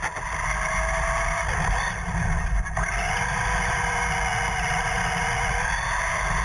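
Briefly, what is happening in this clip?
Radio-controlled car driven at speed on tarmac, heard from on board: rough tyre and road rumble with the motor's whine rising and falling in pitch as it speeds up and slows several times.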